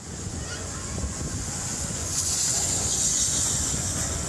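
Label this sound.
steam locomotive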